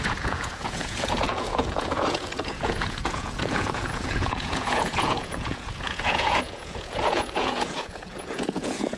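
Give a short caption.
Mountain bike ridden fast downhill over rough, rocky ground: tyres on loose stones and the bike rattling over a steady stream of small knocks, with wind buffeting the microphone.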